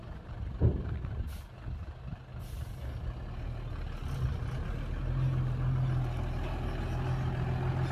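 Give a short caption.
Diesel engines of Hyundai dump trucks running and pulling away.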